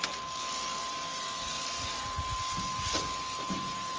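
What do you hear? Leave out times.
Powered sheep-shearing handpiece running steadily with a constant whine while it cuts through a ram's fleece, with irregular clicks and knocks over it.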